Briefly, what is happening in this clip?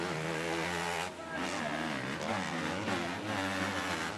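Several motocross bikes racing, their engines revving up and down with the pitch rising and falling as the riders work the throttle.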